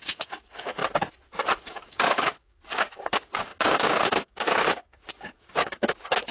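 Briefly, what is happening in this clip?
A hammer beating dents out of a steel pickup tailgate panel, rapid runs of sharp metal blows broken by short pauses.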